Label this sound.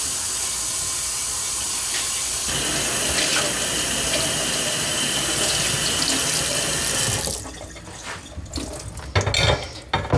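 kitchen faucet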